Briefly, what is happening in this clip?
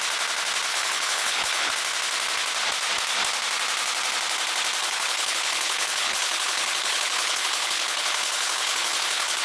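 Rotary spark gap Tesla coil of about 100 W running: a steady, very rapid crackling buzz of sparks firing in the gap and discharging from the top load.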